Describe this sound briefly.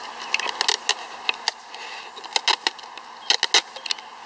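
A string of sharp, separate clicks and crackles over a faint outdoor hiss, some in quick pairs and triplets.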